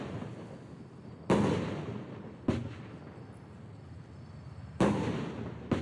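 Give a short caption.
Black Cat Tiger Tails firework going off.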